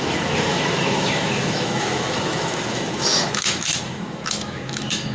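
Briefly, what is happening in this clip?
Plastic corner cutter clicking as it is handled and its lever and blade are worked.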